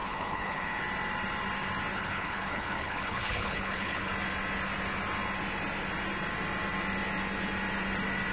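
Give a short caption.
Steady machine hum with a constant higher whine over it, unbroken throughout, with a few faint clicks.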